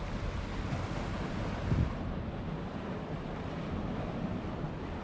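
Sea surf washing against a rocky shoreline, with wind buffeting the microphone, and a single low thump about two seconds in.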